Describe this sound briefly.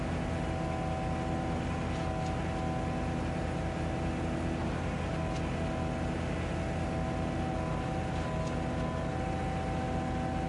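Concrete boom pump truck's engine running steadily under load while pumping concrete.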